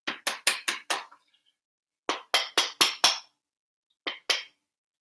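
Hard taps on an electric coffee grinder, knocking the freshly ground coffee loose. They come in three quick runs: five taps, five more, then two.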